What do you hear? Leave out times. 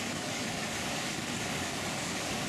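Alcantara River white water rushing through a narrow basalt gorge: a loud, steady rush that shifts slightly in level a few times.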